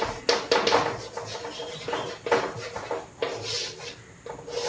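Chalk scratching and tapping on a chalkboard as a word is written and lines are drawn, in many short, irregular strokes.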